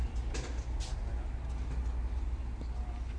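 Steady low rumble with a few faint clicks and rustles.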